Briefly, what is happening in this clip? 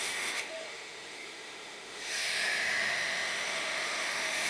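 Sealey 200 mm bench grinder running with a polishing wheel.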